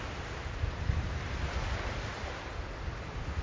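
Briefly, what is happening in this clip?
Surf breaking on the shore.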